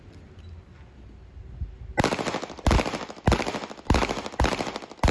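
Six pistol shots fired in quick succession, about two-thirds of a second apart, each with a short echo trailing off. This is a six-shot string fired at a moving target.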